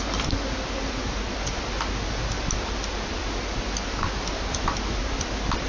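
About a dozen irregular clicks from a computer mouse and keyboard during 3D modelling software work, over a steady background hiss and low hum.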